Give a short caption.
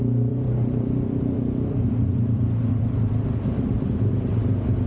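A motor vehicle's engine running steadily at cruising speed, with road and wind noise, heard from the moving vehicle.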